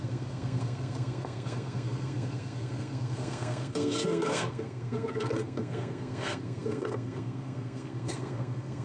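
Metal kitchenware clinking and knocking: scattered light knocks, with a louder burst of ringing metallic clatter about three and a half seconds in, over a steady low hum.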